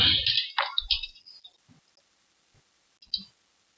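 A few computer mouse clicks in quick succession within the first second or so, and one faint click near the end.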